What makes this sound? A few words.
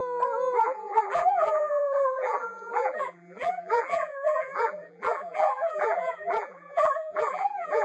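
dog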